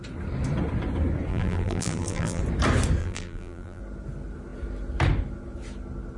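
Interior door being handled: a rattle of clicks and knocks about two and a half seconds in, then a single knock about five seconds in.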